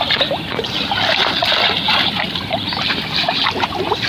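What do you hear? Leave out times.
Water trickling and splashing off a mesh fish trap net as it is lifted and shaken in shallow water.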